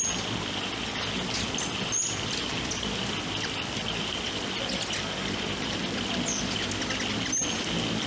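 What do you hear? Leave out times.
Hummingbirds giving short, high chip notes.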